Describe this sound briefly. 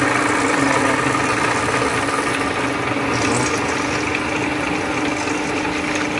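Headstock gearbox of an old Japanese lathe, cover open, running in a slow gear: a steady machine hum with one constant tone, gears turning while lubricating oil splashes over the gears and shafts. It is running smoothly on fresh oil.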